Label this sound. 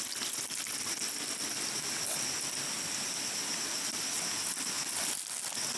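pouring water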